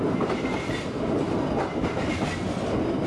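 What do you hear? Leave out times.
Heritage electric streetcar running along its track, heard from on board: a steady rumble with repeated clicking of the wheels over rail joints.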